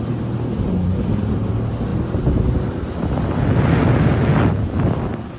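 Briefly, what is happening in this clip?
Jet ski engine running at speed, with wind buffeting the microphone and water rushing past the hull.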